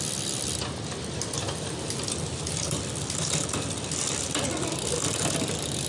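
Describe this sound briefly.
Mountain-bike drivetrain running with the rear wheel spinning: the chain rattles over the cassette and through a newly installed microNEW rear derailleur, with scattered clicks.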